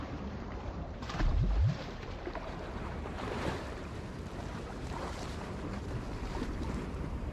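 Sea water washing and sloshing against shore rocks, with wind buffeting the microphone. A short loud low thump comes about one and a half seconds in.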